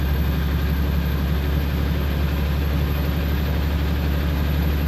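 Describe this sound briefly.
Truck engine pulling steadily as the truck gets under way.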